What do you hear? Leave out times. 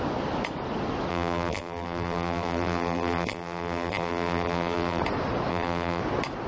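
Steady rush of ocean surf breaking on the beach below.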